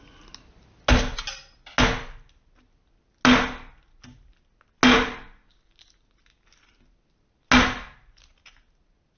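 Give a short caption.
Large kitchen knife sawing back and forth at the bone of a roasted lamb skull.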